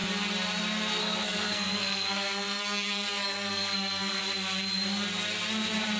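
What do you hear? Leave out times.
Multirotor drone's electric motors and propellers running steadily, a layered hum and whine whose pitch wavers slightly as the motor speeds shift.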